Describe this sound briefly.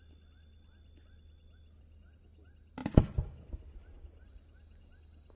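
Aerial firework shells going off in a series.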